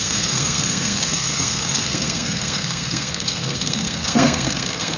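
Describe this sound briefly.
Horizontal flow-wrap packing machine running.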